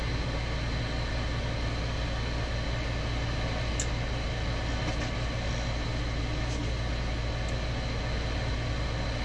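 Lennox G51MP gas furnace running through a firing attempt: a steady, loud, low rumble. The burner flame snuffs itself out quickly, which the technician puts down to a plugged combustion-air intake.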